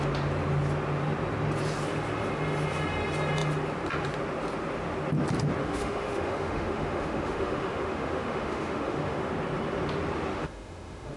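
Handling sounds of a hard drive being taken apart over a steady hum and hiss: small squeaks and clicks of a screwdriver working the cover screws, then a few knocks about five seconds in as the top cover comes off. The hum drops away suddenly about a second before the end.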